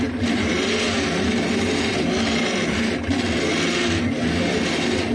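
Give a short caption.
Delta 3D printer's stepper motors whirring as the print head circles the lamp shade's wall, their pitch rising and falling in smooth swoops.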